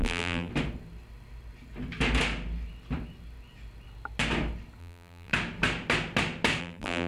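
Rubber mallet striking the sump cover of a Briggs & Stratton overhead-valve engine to knock it off the crankcase. A few spaced blows, then a quick run of about four blows a second near the end.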